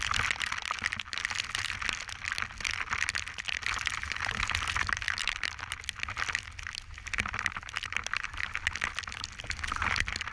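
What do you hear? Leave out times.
Heavy rain striking a GoPro camera housing as a dense, steady crackle of drops, over a low rumble of wind and wheels rolling fast on wet asphalt.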